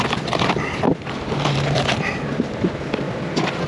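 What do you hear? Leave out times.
Knife cutting and scraping along a fish carcass as it is filleted.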